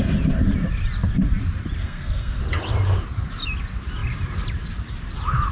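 Small birds chirping repeatedly in short, quick calls over a low rumble. About five and a half seconds in, a held, pitched call or tone begins.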